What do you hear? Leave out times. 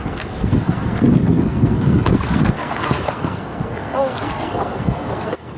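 Wind buffeting the microphone and water rushing along the hull of a bamboo outrigger sailboat under sail.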